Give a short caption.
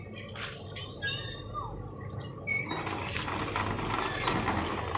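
Chickpea gravy simmering in a nonstick pot over a low flame.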